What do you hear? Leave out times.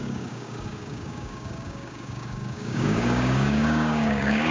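Abarth 500C esseesse's 1.4 turbo four-cylinder engine running steadily at low revs.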